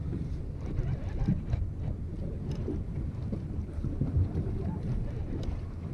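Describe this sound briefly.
Steady low rumble of wind on the microphone aboard a boat. Scattered clicks and knocks come from a conventional fishing reel being cranked to reel in a hooked fish.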